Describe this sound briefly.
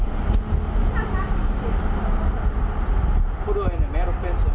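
A steady low rumble of motor vehicle noise.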